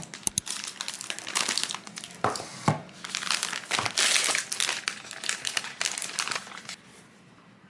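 Plastic food packaging crinkling and rustling as convenience-store snacks are handled and unwrapped, with a few thumps; it dies down about six and a half seconds in.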